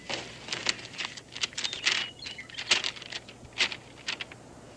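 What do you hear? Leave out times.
Papers rustling and crackling as written orders are pulled out and unfolded.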